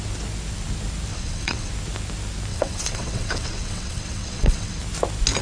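Coins and small objects being handled on a wooden table, making scattered light metallic clicks and clinks, with a duller knock about four and a half seconds in.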